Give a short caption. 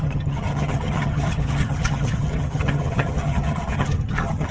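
Water splashing and sloshing with scrapes and clicks as a flat metal lid is scrubbed by hand in a basin of water, over a steady low hum.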